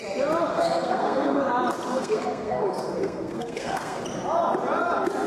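Badminton rackets striking a shuttlecock during a doubles rally, several sharp hits spaced about a second apart, echoing in a large gym hall, under continuous voices talking.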